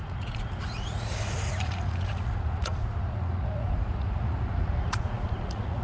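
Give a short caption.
Wind buffeting the microphone, a steady low rumble.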